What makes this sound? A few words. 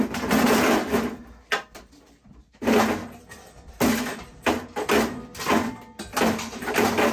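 sheet metal panel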